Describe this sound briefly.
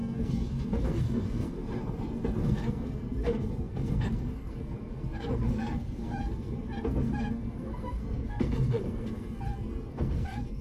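Diesel railcar running along the line, heard from the cab: a steady engine and running noise with frequent irregular clicks and knocks from the wheels on the track.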